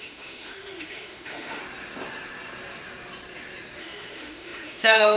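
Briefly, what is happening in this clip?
Craft supplies handled on a tabletop.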